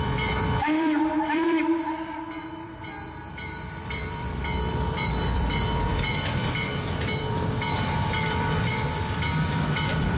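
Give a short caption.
Steam locomotive 1309 on the move, starting with passenger cars rolling past.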